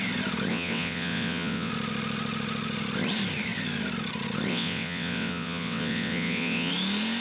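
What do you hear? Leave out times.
Triumph Tiger 900's three-cylinder engine running through a Scorpion Serket slip-on exhaust with its baffle fitted.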